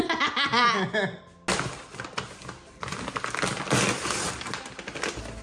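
A short burst of laughter, then a plastic-wrapped bag being handled and unwrapped: a busy rustling and crinkling with many small crackles.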